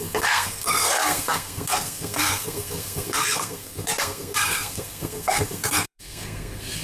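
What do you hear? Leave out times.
Spatula scraping and stirring cooked rice in a non-stick kadai while the rice sizzles as it fries in ghee.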